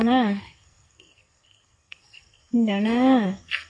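Insects calling in a steady, thin, high-pitched drone, with a few faint short chirps in the quiet stretch; a person speaks briefly at the start and again near the end.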